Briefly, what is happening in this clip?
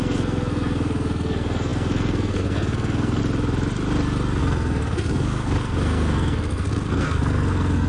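Motorcycle engine running steadily at low speed while the bike rides over a rough cobbled stone trail, with scattered knocks and rattles from the bumps.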